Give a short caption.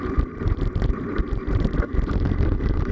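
Bicycle riding over a paved path, heard through a handlebar-mounted camera: a steady low rumble of road vibration and wind, with frequent small knocks and rattles from the bike.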